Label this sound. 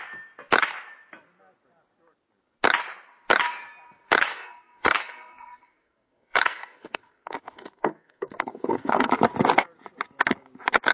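rifle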